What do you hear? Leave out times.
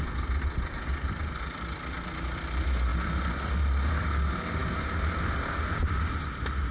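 Racing kart engine running hard at speed, its pitch rising and falling as the kart accelerates and slows through the corners, with a heavy low rumble of wind buffeting the kart-mounted microphone.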